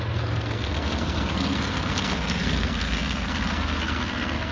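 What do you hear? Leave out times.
Two piston-engined propeller warbirds, a P-51 Mustang and a T-28 Trojan, making a low formation pass.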